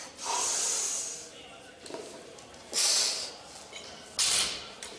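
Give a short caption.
A man breathing forcefully in short bursts through a set of barbell deadlifts.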